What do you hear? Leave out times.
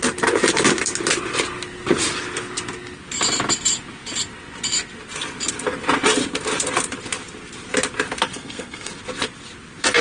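Scissors snipping and slicing through clear packing tape on a cardboard box, with the tape tearing and the cardboard crackling and rustling as the box is worked open. Irregular snips and crackles come in clusters.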